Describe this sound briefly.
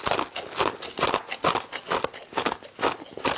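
Ice being bitten and crunched between the teeth, close to the microphone.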